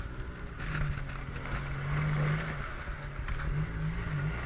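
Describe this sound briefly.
Suzuki Samurai 4x4's engine revving up and down again and again as it churns through a muddy water hole, with the tyres splashing and sloshing through the mud.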